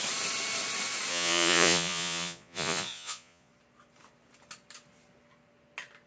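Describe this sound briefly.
Cordless drill with a hole saw cutting through a plastic tote lid.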